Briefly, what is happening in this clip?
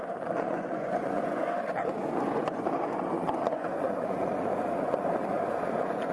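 Skateboard wheels rolling fast on rough asphalt down a hill: a dense, steady rumble.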